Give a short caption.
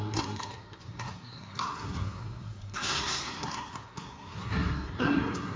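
Stacks of thin disposable clear plastic cups in plastic sleeves being handled by hand: irregular crinkling and rustling of plastic.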